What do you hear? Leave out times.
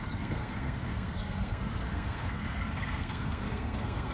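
Diesel locomotive engine running as it hauls a passenger train into a station: a steady low rumble.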